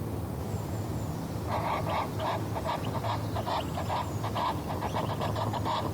This is the sound of two Egyptian geese. One of them was standing on top of the other one, then they started honking in chorus which drew the attention of a very angsty male swan who immediately flew over to check on the source of the noise.
Reading, UK, 12 April 2017